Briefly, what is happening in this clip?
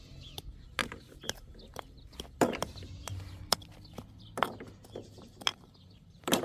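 Irregular knocks, clicks and scrapes of stone on stone and in dry, stony soil as someone digs by hand with a flat stone, a few of the knocks sharp and loud.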